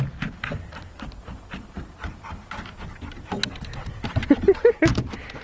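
A dog's paws pattering and claws clicking on a plywood subfloor as it runs around, in quick irregular taps. About four and a half seconds in come a couple of short voice-like sounds and a sharp knock, the loudest moment.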